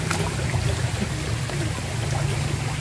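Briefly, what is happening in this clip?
Small, shallow stream flowing and rippling over rocks, a steady babble of water.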